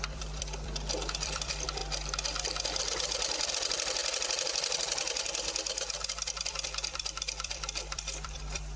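Domestic sewing machine stitching a seam through the layered kurta fabric at the neckline: a fast, even clatter of needle strokes.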